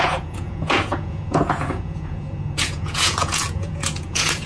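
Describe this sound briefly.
Light clicks and taps of KitKat wafer bars and pieces being set down on a hard tabletop.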